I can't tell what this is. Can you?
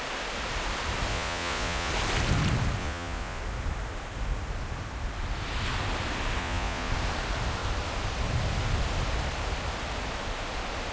Waves at the beach
Recorded at the beach with some wind. Used a deadcat + H1